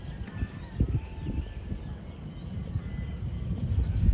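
Steady high-pitched drone of insects, with low wind rumble on the microphone that swells near the end.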